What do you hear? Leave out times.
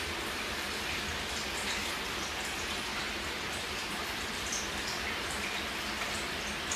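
Steady background hiss with a low hum, with faint small ticks scattered through it.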